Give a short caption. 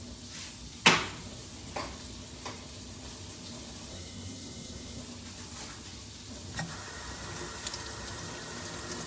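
Julienned onions and sweet peppers sizzling steadily in butter in a frying pan, with a utensil knocking and scraping against the pan now and then.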